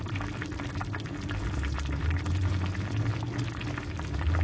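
Ramen soup simmering in a saucepan on the stove, with a steady patter of small bubbles popping at the surface. A low hum comes in about two seconds in.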